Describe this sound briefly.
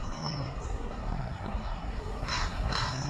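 Outdoor ambience of birds chirping, many quick notes repeated in fast series, over a steady low rumble.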